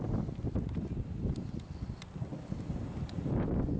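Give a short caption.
Gusty wind on the microphone: a low rushing noise that rises and falls in gusts, with a few faint clicks.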